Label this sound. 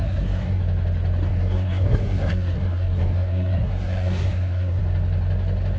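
engine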